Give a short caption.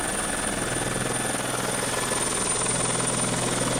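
Helicopter engine and rotor noise heard from inside the cabin in steady flight, with a constant high-pitched whine on top.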